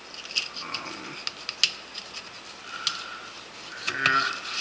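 Fillet knife slicing through a bluefish along its backbone: faint, scattered crisp clicks and scrapes as the blade works against skin and bone.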